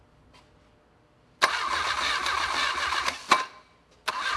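Starter motor cranking a Volvo Penta AQ130C four-cylinder marine engine in two bursts, the first about two seconds long and ending in a sharp click, the second starting near the end. The engine turns over without firing, a sign of the ignition giving no spark.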